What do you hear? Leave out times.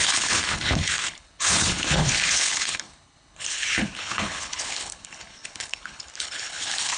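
Chopped plastic drinking-straw pieces and beads crunching and crinkling in a glass bowl as a plastic spatula stirs them into slime and shaving foam.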